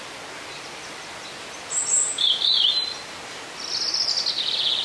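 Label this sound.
songbird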